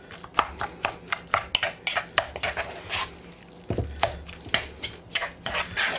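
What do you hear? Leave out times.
A spoon stirring wet chicken salad in a plastic mixing bowl: irregular scrapes and clicks of the spoon against the bowl with squishy mixing.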